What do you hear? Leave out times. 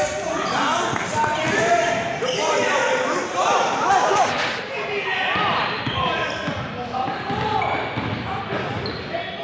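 Basketball game on a hardwood gym floor: many short sneaker squeaks as players cut and stop, the ball bouncing, and spectators' voices ringing in the large hall.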